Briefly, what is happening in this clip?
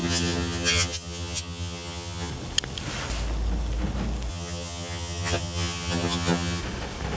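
Shellfish grilling on a wire mesh over charcoal: a steady sizzle with many sharp crackles and pops, along with clicks of metal tongs against shells and the grill.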